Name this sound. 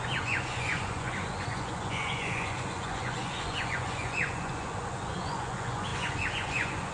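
bird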